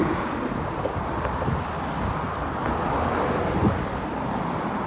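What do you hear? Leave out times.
Road traffic on the bridge deck: cars driving past close by, a steady tyre and engine noise.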